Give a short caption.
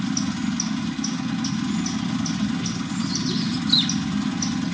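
An engine idling with a steady low hum.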